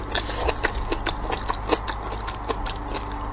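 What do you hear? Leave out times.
Close-up eating sounds: noodles slurped off chopsticks.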